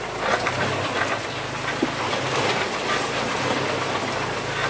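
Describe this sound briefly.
Off-road 4x4 vehicle driving over a rough track: the engine runs low and steady under frequent knocks and rattles from the body and suspension.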